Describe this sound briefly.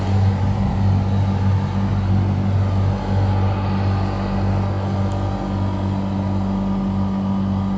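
Steady, loud hum of running rooftop machinery: a constant low drone with a higher steady tone above it.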